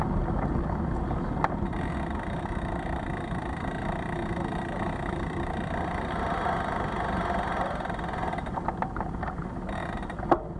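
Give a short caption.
Steady low rumble of a bicycle rolling over paving, picked up by a bike-mounted camera's microphone.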